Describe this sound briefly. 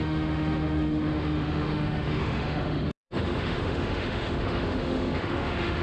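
Yamaha underbone motorcycle's single-cylinder engine held at high, nearly steady revs while riding at speed, with wind rushing over the microphone.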